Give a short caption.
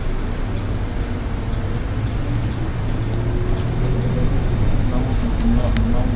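Low, steady drone of a Solaris Urbino IV 18 articulated bus's engine and drivetrain heard from the driver's cab, growing louder as the bus moves off and picks up speed.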